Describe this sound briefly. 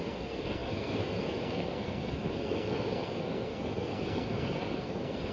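Steady rushing noise of wind on the microphone, mixed with a distant passenger train rolling across a lake trestle.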